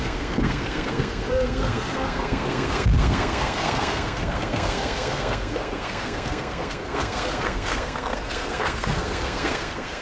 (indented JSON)
{
  "title": "river Mura, near Sladki Vrh, Slovenija - crossing the river, crossing the border",
  "date": "2015-06-03 19:10:00",
  "description": "crossing the river Mura with wooden raft, which is attached to the metal rope, raft moves with flow of the river",
  "latitude": "46.70",
  "longitude": "15.72",
  "altitude": "239",
  "timezone": "Europe/Ljubljana"
}